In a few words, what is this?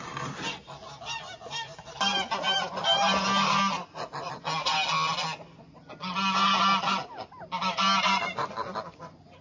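goose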